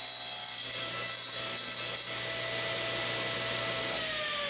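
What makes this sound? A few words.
table saw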